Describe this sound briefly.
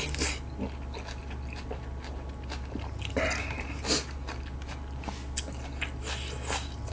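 Close-miked eating of budae-jjigae: wet chewing and biting with many small mouth clicks.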